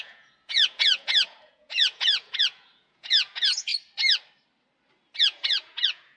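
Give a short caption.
Rose-ringed (Indian ringneck) parakeet calling.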